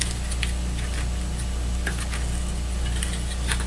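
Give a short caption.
Glass mirror strips and painter's tape being handled on a workbench: scattered light clicks and taps.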